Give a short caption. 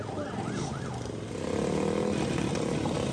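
Several pro-modified riding lawn mower engines running together, their pitches rising and falling as they rev and ease off in a steady dense din.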